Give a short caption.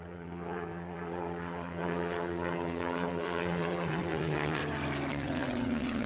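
A Supermarine Spitfire's Rolls-Royce Merlin V12 engine running during a display pass.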